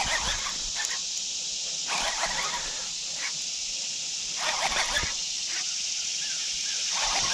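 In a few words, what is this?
insects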